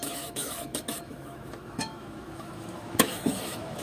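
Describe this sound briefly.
A metal spoon clinks and scrapes against metal cookware with sharp, scattered knocks.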